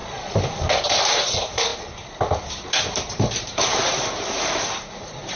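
Plastic packaging crinkling and rustling, with several light knocks, as roller blind parts, the pull cord and the metal roller tube, are handled and unwrapped. The knocks come in the first half, and a longer rustle follows.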